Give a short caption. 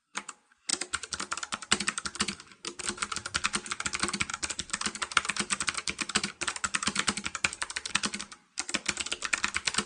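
Typing on a Havit HV-KB390L low-profile mechanical keyboard with clicky Kailh Choc blue switches. A few short bursts of keystrokes come first.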